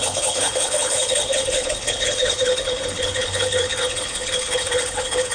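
Fly-tying thread pulled from a bobbin and wrapped around a wire stinger shank, making a steady whirring hum that stops near the end.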